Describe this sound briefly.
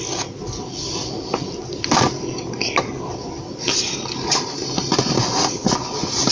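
Pencil drawing on paper: scattered scratches and small taps.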